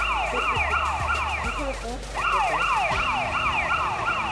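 A siren-like alarm of rapid falling whoops, about four a second, in two runs with a short break about two seconds in.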